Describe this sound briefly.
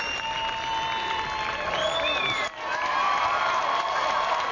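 Large crowd applauding steadily, with shouts and whistles rising and falling over the clapping.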